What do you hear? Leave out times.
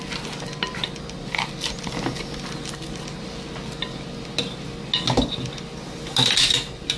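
White plastic rice paddle stirring and scraping a damp, crumbly graham cracker and condensed milk mixture in a glass bowl, with scattered light taps and knocks against the glass.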